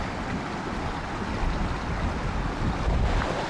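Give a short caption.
Steady rush of the Big Thompson River's flowing water.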